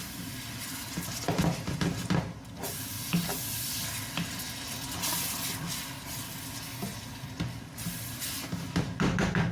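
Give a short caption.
Minced pork sizzling in a frying pan while a wooden spatula stirs and scrapes through it.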